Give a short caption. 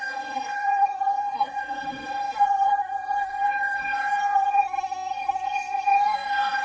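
Federal Signal 2001-130 rotating outdoor warning siren sounding its steady alert tone at one unchanging pitch, loudness gently swelling and fading as the horn turns.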